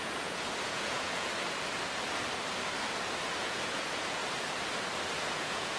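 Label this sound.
waterfall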